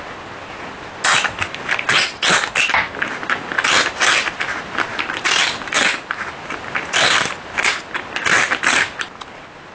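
Sharp metallic clicks of metal hand tools being handled, coming in short irregular clusters of two to five. They start about a second in and stop about a second before the end.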